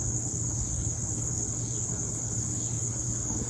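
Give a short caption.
Steady, high-pitched chorus of insects.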